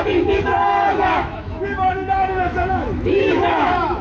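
A small crowd of demonstrators shouting slogans together in long, overlapping calls, loudest at the start, about a second in, and near the end.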